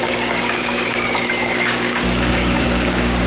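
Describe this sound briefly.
Steady hissing room noise with scattered small clicks and rustles of objects being handled and set down.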